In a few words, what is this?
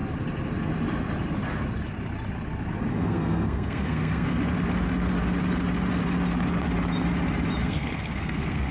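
engine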